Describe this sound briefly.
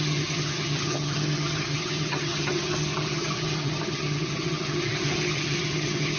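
Chicken pieces sizzling steadily as they fry in a nonstick pot over raised heat.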